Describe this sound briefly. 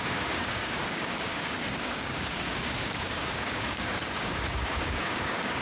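Steady rain pouring down from a hurricane's outer rain band, an even hiss with the patter of drops.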